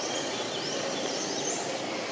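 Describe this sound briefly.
Outdoor background noise with many short, high bird chirps repeating throughout.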